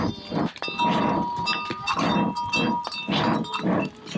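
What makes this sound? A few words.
bellows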